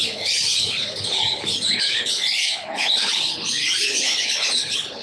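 A pair of house sparrows, male and female, chirping in a quick, continuous run of short high calls.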